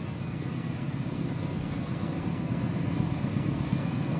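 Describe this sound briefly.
Diesel container freight train approaching and passing.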